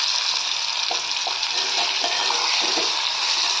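Marinated chicken pieces sizzling steadily in hot oil in a clay pot (matka) on a gas burner, with a few faint knocks from the slotted spoon against the pot.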